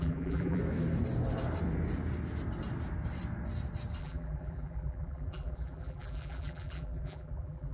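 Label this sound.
draining oil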